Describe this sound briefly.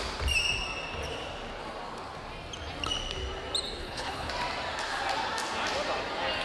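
Echoing gymnasium sound during badminton play: scattered sharp racket hits on shuttlecocks, short high shoe squeaks on the hardwood floor, and a steady murmur of voices.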